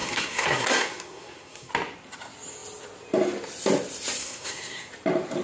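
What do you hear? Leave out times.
Plastic bezel and casing of a Samsung LCD monitor being pried apart and handled: irregular sharp plastic clicks, snaps and knocks.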